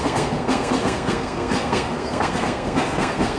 the same sound that cradles you into sleep and wakes you up, endless bulgarian railroad impressions, tacted by a fractal beauty of never equal repetition.